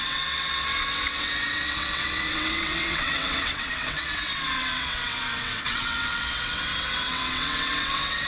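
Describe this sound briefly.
Porsche 911 GT3 Cup race car's naturally aspirated flat-six engine at speed, heard from inside the stripped cockpit.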